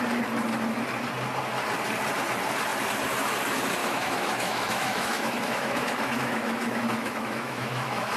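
Freshly serviced Marx 99 Rock Island E7 toy diesel locomotive with its B unit running on O gauge three-rail track: the steady whir of its electric motor and gears and the clatter of its wheels on the rails. The hum rises and falls as the train circles nearer and farther.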